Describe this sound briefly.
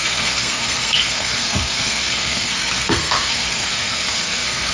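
Chopped kale with garlic and butter sizzling in a skillet, a steady frying hiss with a few light clicks.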